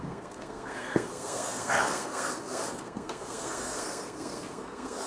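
Handheld whiteboard eraser scrubbing across a whiteboard in repeated back-and-forth strokes, starting after a light knock about a second in.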